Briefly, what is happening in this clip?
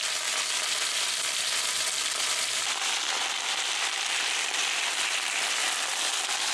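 Strip steaks searing in a very hot cast iron skillet (about 500 degrees), a steady loud sizzle of fat and juices frying.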